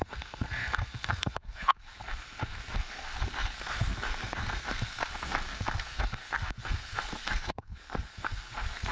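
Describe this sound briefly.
Rain and wind on a wet camera microphone during a hard run: a steady, heavy rumble with crackling patter over it, the sound cutting out briefly several times.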